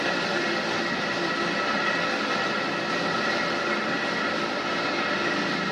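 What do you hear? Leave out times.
Morrison Bridge's bascule lift machinery running as the drawbridge leaf rises: a loud, steady mechanical drone with several constant whining tones over it.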